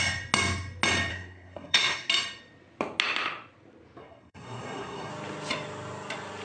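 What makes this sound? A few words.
forging hammer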